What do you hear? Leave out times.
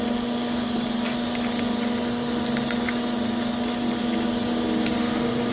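Steady electrical hum with several fixed tones, the lowest and loudest one low-pitched, broken by a few faint clicks.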